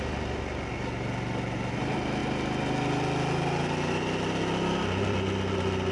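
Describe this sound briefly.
Honda Africa Twin's parallel-twin engine under way, its pitch climbing and falling again and again as the rider accelerates, changes gear and eases off.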